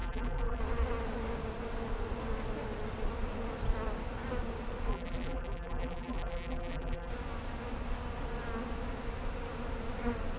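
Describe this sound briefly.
A flying insect buzzing close to the microphone, a steady drone that wavers slightly in pitch, over a low rumble.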